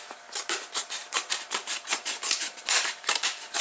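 Sharp-pointed scissors cutting along the seam line of a plastic drinks bottle: a run of crisp snips and crackles of the plastic, a few a second, the loudest about three seconds in.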